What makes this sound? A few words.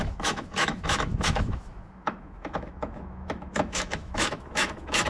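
ratchet screwdriver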